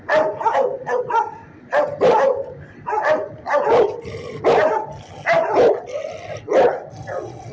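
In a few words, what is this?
dog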